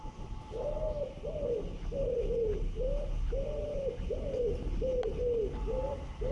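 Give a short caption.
Pigeon cooing.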